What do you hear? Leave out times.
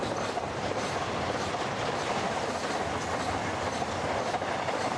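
Freight train passing close by.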